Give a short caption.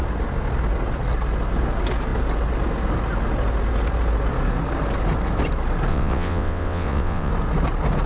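Backhoe loader's diesel engine running steadily under work, heard from inside the cab, with scattered clicks and knocks over it.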